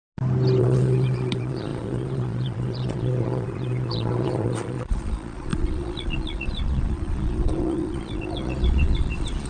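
Outdoor ambience with small birds chirping throughout, over a steady low hum that cuts off abruptly about five seconds in. A few sharp clicks stand out, one near one and a half seconds in and one just under six seconds in.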